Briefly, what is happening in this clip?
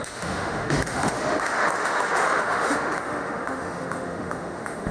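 Table tennis rally: the plastic ball clicks off rackets and the table in quick irregular succession, with short high squeaks between the hits.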